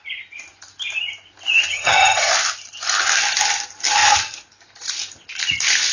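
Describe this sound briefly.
Small birds chirp in short repeated calls throughout.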